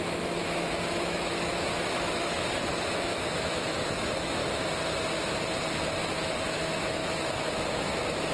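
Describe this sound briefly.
Battery-powered RC plane's electric motor and propeller heard from on board, a steady whine over heavy wind rush.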